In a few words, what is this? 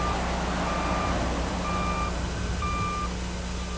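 backup alarm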